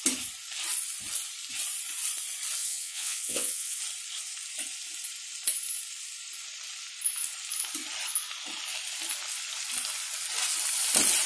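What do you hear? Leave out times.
Sliced onions sizzling as they fry in oil in a pot, with a spoon scraping and knocking against the pot many times as they are stirred.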